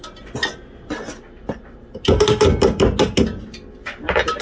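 Kitchen utensils clattering against a bowl and other kitchenware: a few light clicks, then a rapid run of sharp clinking knocks a little after two seconds in, lasting about a second, with a few more knocks near the end.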